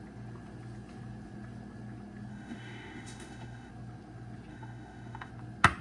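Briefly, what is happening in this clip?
Small glass diffuser bottles handled on a countertop.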